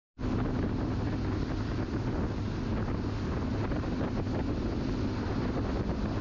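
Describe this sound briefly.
Catamaran under way at sea: wind buffeting the microphone over rushing water, with the steady drone of its engines underneath.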